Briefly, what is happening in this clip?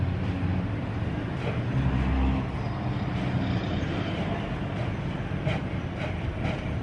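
Street traffic.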